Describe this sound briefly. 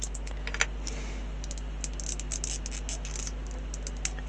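Small plastic model-kit parts clicking and tapping against each other as they are handled and fitted together.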